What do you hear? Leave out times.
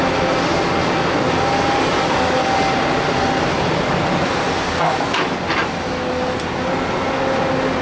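Hydraulic excavators working: a steady diesel engine rumble with a hydraulic whine that comes and goes, and a few sharp knocks.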